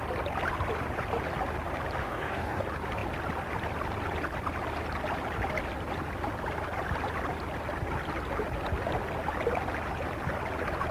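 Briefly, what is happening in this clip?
Steady rushing of running water, an even, unbroken wash of noise, over a low constant hum.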